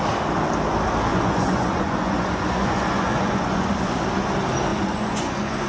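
DAF XF lorry's diesel engine running as the tractor unit pulls slowly forward, a loud steady low drone. Two brief sharp noises come about one and a half seconds in and again about five seconds in.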